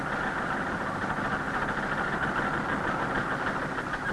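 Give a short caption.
Corn combine running steadily, an engine drone under the dense, even noise of its harvesting machinery.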